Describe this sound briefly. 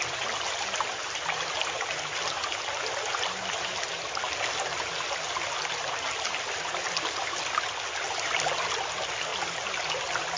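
Steady sound of running water, like a small stream.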